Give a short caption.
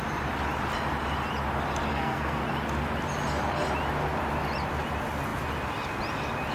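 A road vehicle passing by.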